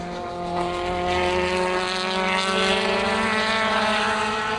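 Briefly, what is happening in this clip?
Chevrolet Cruze WTCC touring car's 1.6-litre turbocharged four-cylinder accelerating through the S-bends.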